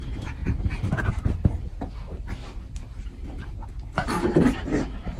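Cocker spaniel puppies play-fighting on carpet: faint scuffling and scratching of paws and bodies, with a louder burst of scuffling a little past three and a half seconds in.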